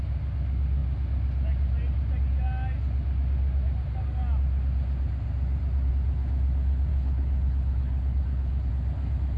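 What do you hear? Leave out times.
Big ride truck's engine running with a steady low rumble.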